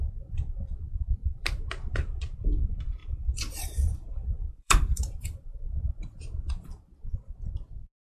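Trading cards and clear plastic card sleeves being handled: a scatter of light clicks and taps, with a brief plastic rustle about three and a half seconds in. The sound cuts off abruptly near the end.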